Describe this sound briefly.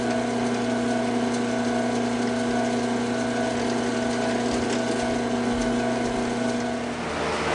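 Small drill motor running steadily while drilling holes in a circuit board, a constant hum with a few faint ticks.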